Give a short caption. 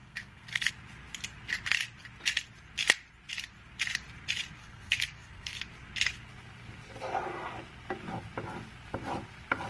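Wooden spatula stirring and scraping a thick, bubbling cream sauce in a nonstick frying pan.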